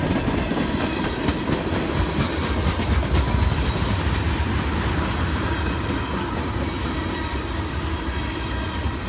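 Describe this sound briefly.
Norfolk Southern freight train of tank cars rolling by at close range.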